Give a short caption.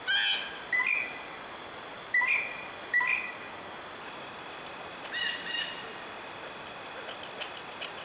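Wild birds calling.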